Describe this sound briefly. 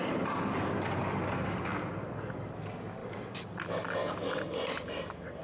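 BMX bikes rolling and clattering on concrete, with sharp knocks and indistinct voices.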